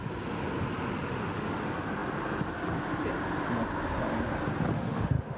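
Steady outdoor noise: wind buffeting the camera microphone over the rumble of road traffic.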